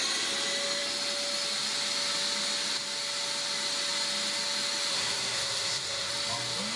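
A vacuum switched on, its motor spinning up with a rising whine and then running steadily, over the steady running of an air compressor and a steam cleaner. Near the end a second machine's motor spins up with a lower whine and joins them.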